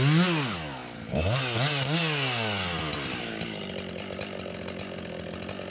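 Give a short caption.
Makita EA7300P 73 cc two-stroke chainsaw with a 20-inch bar and Stihl RS chain, cutting through a beech log at full throttle, its note wavering under load.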